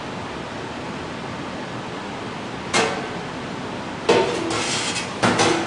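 Stainless steel hotel pans clanking and ringing as a perforated pan is handled and set down into a larger pan: one sharp clank about two and a half seconds in, then a run of clanks and a rattle over the last two seconds. A steady faint hiss runs beneath.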